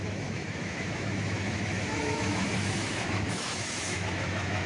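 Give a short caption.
Freight train passing at speed behind WDM3D and WDG-3A diesel locomotives.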